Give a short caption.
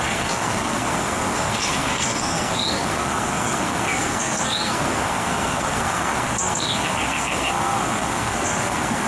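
Scattered short, high bird chirps from a dawn chorus over a steady background hum, with a distant siren slowly wailing up and down.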